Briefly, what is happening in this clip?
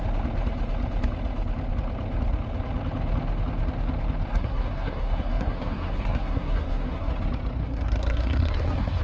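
1942 Fordson Model N's 4.4-litre four-cylinder petrol/TVO engine running steadily under load while pulling a two-furrow trailed plough.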